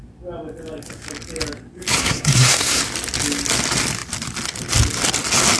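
Clear plastic wrap crinkling around a compression driver as it is handled, from about one and a half seconds in, with a low thump near the end as the driver is set down on a wooden desk.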